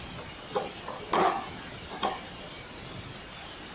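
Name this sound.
machine parts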